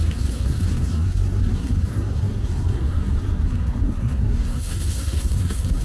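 Restaurant kitchen cooking noise: a steady low rumble with scattered clatter, and a burst of sizzling hiss about four and a half seconds in.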